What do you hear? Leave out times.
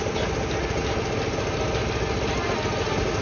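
A motor vehicle or heavy machine's engine running steadily with a low hum, with scattered sharp knocks and clanks.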